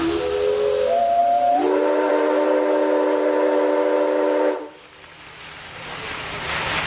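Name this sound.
train whistle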